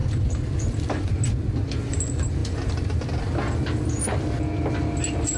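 A 220-horsepower trawler diesel engine running, a steady low rumble, with a few light clicks and clinks scattered over it.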